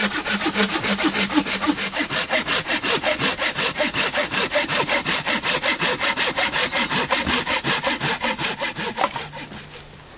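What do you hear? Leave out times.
Hand saw cutting through a dead branch with quick, even back-and-forth strokes.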